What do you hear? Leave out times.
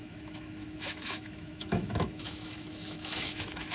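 Plastic petri dishes knocking and clicking as they are handled and set down, about three sharp knocks spread out with some rustling of tissue paper between them, over a steady low hum.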